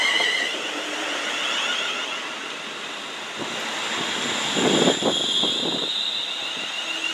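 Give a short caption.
London Northwestern Class 350 Desiro electric multiple unit running close past, its traction equipment giving several high, wavering whining tones.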